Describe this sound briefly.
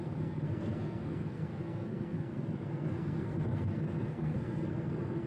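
Car driving on a wet road, heard from inside the cabin: a steady low drone of engine and tyre noise that slowly grows a little louder, with a few brief swells.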